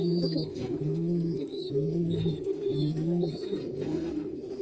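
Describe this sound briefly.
Many racing pigeons cooing together in a loft, a dense, overlapping chorus of low coos.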